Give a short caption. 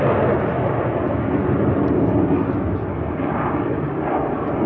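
Sukhoi Su-27 jet fighter's twin AL-31F turbofan engines in flight overhead during a display turn.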